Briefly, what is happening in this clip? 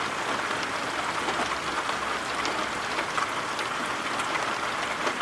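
Steady rain falling, faint and even, with occasional light ticks of single drops.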